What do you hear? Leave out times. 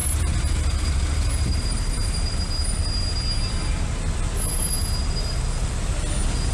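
Motorcycle riding slowly through heavy queued road traffic, with a steady low engine rumble and road noise.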